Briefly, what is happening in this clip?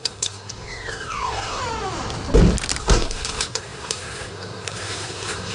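Handling noises as goods are taken from a supermarket shelf: scattered clicks and rustles, a tone sliding down in pitch.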